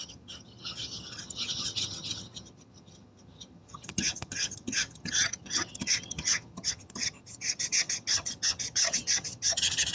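Felt-tip markers scrubbing back and forth on paper while colouring in, a scratchy rubbing. It is soft and sparse at first, then from about three and a half seconds in it turns into fast, dense strokes, several a second.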